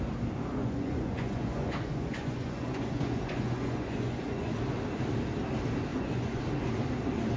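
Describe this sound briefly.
Automatic lead-edge-feed die-cutting machine running 5-ply corrugated board at about 3900 sheets an hour: a steady, dense mechanical clatter.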